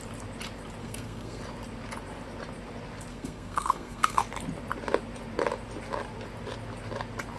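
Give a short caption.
Close-up chewing and biting of a mouthful of rice with crunchy fried anchovies: irregular faint crunches, clicks and smacks, over a faint steady hum.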